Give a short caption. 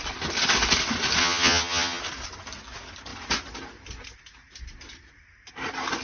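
Paper gift packaging rustling and crinkling as a gift box and a paper bag are handled and opened.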